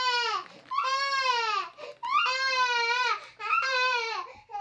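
A young child crying in a run of about five drawn-out wails, each about a second long, rising and then falling in pitch, with short breaths between.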